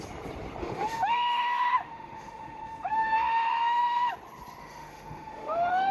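Diesel or electric locomotive air horn sounding three blasts inside a tunnel over the rumble of the running train. Each blast slides up in pitch as it starts and sags as it stops. The last blast is the longest and is still sounding at the end.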